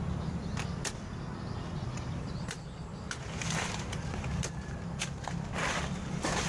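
Machete blade cutting into the fruit-bunch stalk of a sugar palm: about ten sharp, irregular knocks over a steady low hum.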